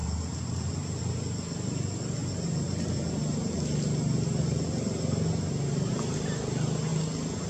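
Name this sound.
engine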